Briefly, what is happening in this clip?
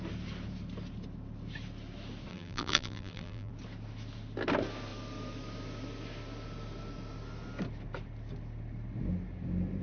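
Toyota Supra A90's B58 turbocharged straight-six, with an AWE Touring Edition exhaust, running at a steady idle.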